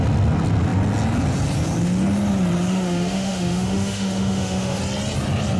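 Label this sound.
truck engine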